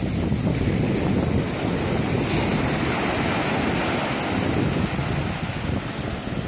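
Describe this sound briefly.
Sea surf breaking and washing up a sandy beach, with strong wind buffeting the microphone.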